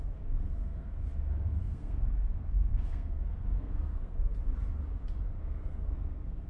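Steady low rumble of a ferry's engines and hull vibration heard inside a passenger berth, with faint rustling of a bed sheet being handled.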